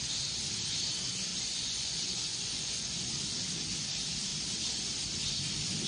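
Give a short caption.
Autumn field insects such as crickets chirping on and on in a high, evenly pulsing trill.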